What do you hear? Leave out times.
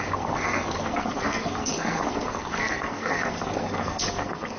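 Curry boiling in an aluminium kadai, bubbling and popping steadily.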